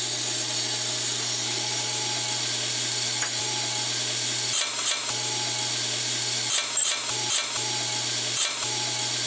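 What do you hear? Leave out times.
Bandsaw running steadily with a low motor hum.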